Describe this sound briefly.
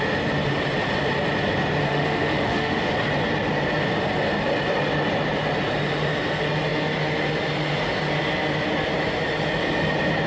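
Freight train's loaded intermodal container wagons rolling past on the track: a steady loud rumble and clatter of wheels on rail, with a steady high whine running along with it.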